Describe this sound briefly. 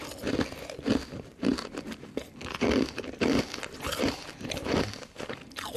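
Carbonated ice being bitten and chewed close to the microphone: loud, brittle crunches one after another.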